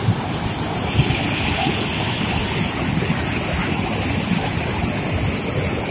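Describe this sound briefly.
Steady rush of a small rocky stream tumbling in white-water cascades over boulders.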